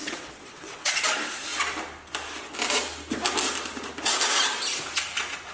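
Polystyrene foam packing squeaking and scraping against the coffee grinder's body as the machine is worked out of its foam insert, in several irregular bursts with short pauses.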